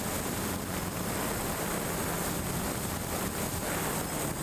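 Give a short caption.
DJI Phantom quadcopter's motors and propellers running, a loud steady buzz heard from the camera on board, mixed with wind rush. Its higher tones drift up and down at times as the motors change speed.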